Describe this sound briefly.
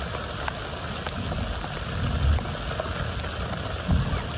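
Steady hiss of rain falling.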